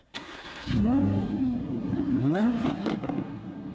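A car engine revving: a loud rev about a second in, a second rev about halfway through, then the engine sound fades away.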